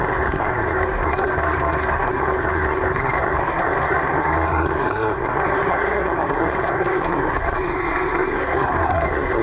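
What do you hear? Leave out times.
Suzuki DL1000 V-Strom's V-twin engine running under way, its note rising and falling slightly with the throttle, over wind and road noise.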